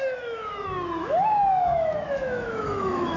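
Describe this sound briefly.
Fire truck's mechanical siren winding down in a long falling tone.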